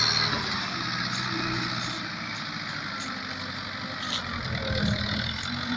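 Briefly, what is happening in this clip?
Fiat 640 tractor's diesel engine running steadily while pulling a trolley loaded with sugarcane.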